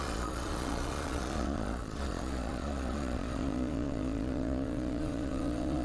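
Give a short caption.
1998 Arctic Cat 300 2x4 ATV's single-cylinder four-stroke engine running at speed under way, now pulling well.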